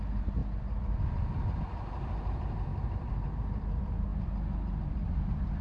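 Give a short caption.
Ford F450's 6.7-litre Power Stroke V8 diesel idling steadily.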